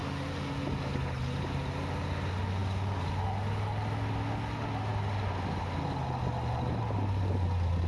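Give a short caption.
Willys Jeep engine revving hard and straining as it climbs a steep dirt hill, its pitch rising and falling again and again as the throttle is worked.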